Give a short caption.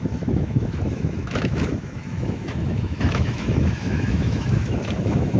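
Riding on a moving motorcycle: wind buffeting the microphone over a low, uneven rumble of engine and road, with a few brief knocks.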